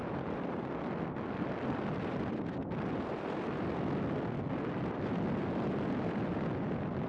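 Wind buffeting the microphone of a moving motorcycle, a steady rush with the bike's running noise beneath it.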